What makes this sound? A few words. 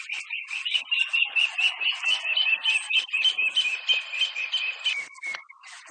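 bird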